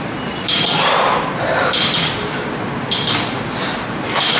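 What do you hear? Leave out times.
Man doing pull-ups on a wall-mounted pull-up bar.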